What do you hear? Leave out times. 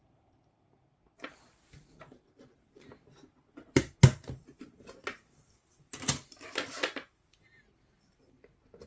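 Clicks and light knocks of RAM sticks being swapped in a desktop motherboard's memory slots: the slot latches snap and the sticks are handled.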